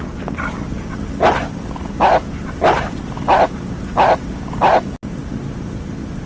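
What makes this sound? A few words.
dog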